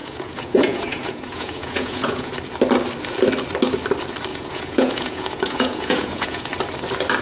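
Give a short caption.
Thick tamarind sauce simmering in a non-stick saucepan: a steady sizzling hiss with scattered sharp pops and clicks.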